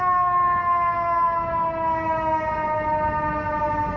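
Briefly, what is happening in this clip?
FDNY fire engine's siren sounding one long wail that slides slowly and steadily down in pitch as the pumper drives past, over the low rumble of the truck and traffic.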